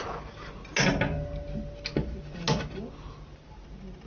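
Metallic clicks of a Reximex Throne PCP air rifle's cocking action being worked by hand: four short sharp clicks, the loudest about a second in.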